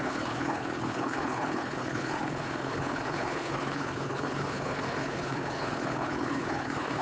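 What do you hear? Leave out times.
Ural motorcycle's opposed-twin (boxer) engine running steadily.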